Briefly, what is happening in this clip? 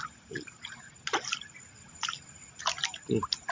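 A hooked climbing perch splashing at the water's surface in a series of short, irregular splashes as it is reeled in toward the bank.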